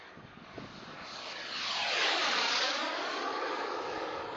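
Radio-controlled Skymaster Hawk model jet making a fast low pass, its turbine whine swelling to its loudest about two seconds in, with a sweeping, falling tone as it goes by.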